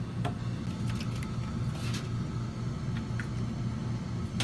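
A steady low hum, with a few light clicks and knocks as a bottle is handled and lifted off a metal baking tray; the sharpest knock comes near the end.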